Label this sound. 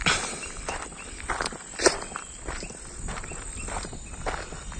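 footsteps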